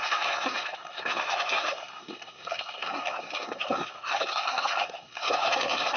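Water sloshing and splashing as a gold pan full of sand and gravel is swirled and shaken under a shallow stream, washing the lighter material out. The swishing comes in repeated swells, roughly one a second.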